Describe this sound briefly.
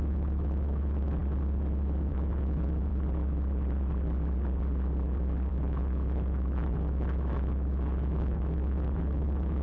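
Motorcycle engine running steadily while riding, loud, with an unbroken low drone.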